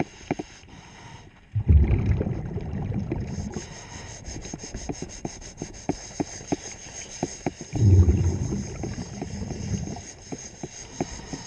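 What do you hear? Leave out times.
Underwater sound of a diver's breathing gear.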